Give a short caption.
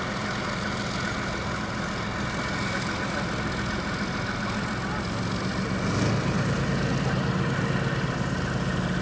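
Leopard 2A7V tank's V12 diesel engine running as the tank drives slowly down off a low-loader trailer and across concrete.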